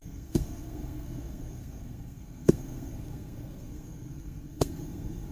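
Three sharp chopping strikes on wood, about two seconds apart.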